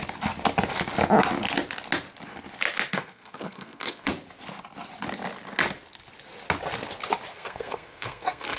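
Scissors cutting and tearing through packing tape along the seam of a cardboard box, ragged rasps broken by several sharp clicks. Near the end the box is opened and plastic packaging crinkles.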